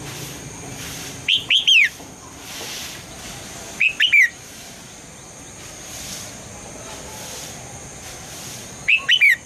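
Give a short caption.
Red-whiskered bulbul calling.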